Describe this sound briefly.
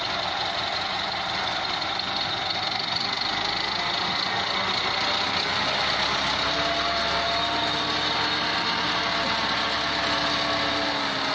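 IMT 577 tractor's diesel engine running steadily under load while it works a rear scraper blade through cattle dung.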